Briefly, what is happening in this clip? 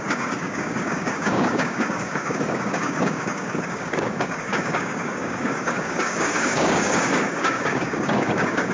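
LMS 3F steam tank locomotive and its train running along the line, close up from beside the engine: a steady rush of running noise and wind with sharp wheel clicks and clacks over the rail joints.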